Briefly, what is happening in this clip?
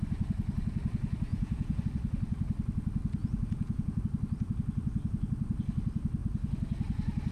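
A small engine running steadily at one constant speed, its firing a fast even pulse, with a few sharp clicks on top.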